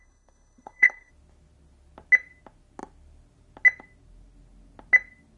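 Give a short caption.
Quasar F3 metal detector control box beeping.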